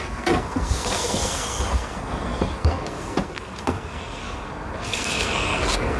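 Scattered small clicks and knocks with two short hissing rustles, one about half a second in and one about four and a half seconds in, over a steady low rumble.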